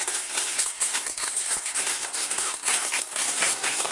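Audience applauding: many hands clapping together in a dense, steady clatter.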